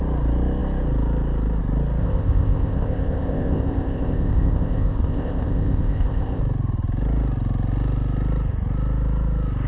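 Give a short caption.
Honda CRF300L's single-cylinder engine pulling uphill under load, its revs rising and falling continuously.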